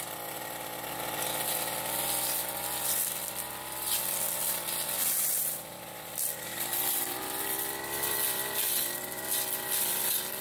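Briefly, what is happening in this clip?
Petrol backpack brush cutter running at high speed while cutting tall cogon grass. Its engine note wavers as the load changes, with frequent sharp ticks and crackles as the cutting head strikes the stems.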